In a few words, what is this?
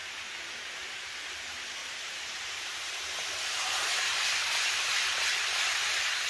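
model train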